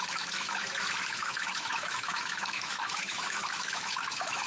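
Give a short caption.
A stream of water pouring steadily into a shallow pool, a continuous splashing trickle with no pauses.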